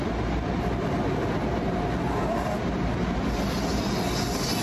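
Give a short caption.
Automatic car wash machinery running, heard from inside the car's cabin: a loud, steady rumble and rush.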